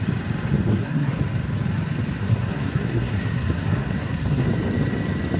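Wind buffeting the microphone on a moving motorcycle, with the motorcycle's engine running underneath.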